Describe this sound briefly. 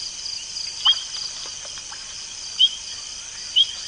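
Night chorus of frogs and insects: a steady, pulsing high-pitched trill throughout.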